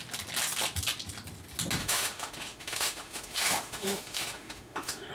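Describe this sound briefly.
Foil wrapper of a football trading-card pack being torn open and crinkled by hand.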